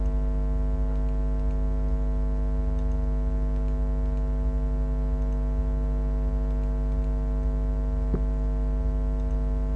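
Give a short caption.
Steady electrical mains hum on the recording.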